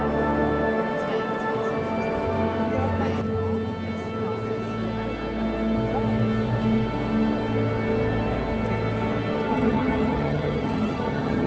Musikvereinsplatz, Wien, Австрия - Tuning
Tuning before the concert. Großer Saal
Tonkünstler-Orchester Niederösterreich
Hugh Wolff
Ligeti Prokofjew Berlioz Sound recorded on a portable Zoom h4n recorder
Wien, Austria